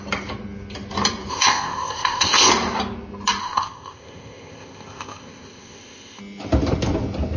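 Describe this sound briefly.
Dishes and glassware clinking and knocking as a dishwasher is unloaded.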